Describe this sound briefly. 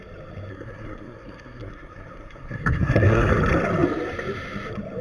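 Scuba diver's regulator underwater.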